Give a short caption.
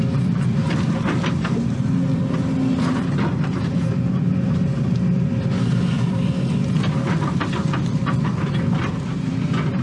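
Case excavator's diesel engine running steadily under digging load, heard from inside the cab, with a steady whine over it. Irregular clanks and scrapes come as the bucket digs through dirt and rocks.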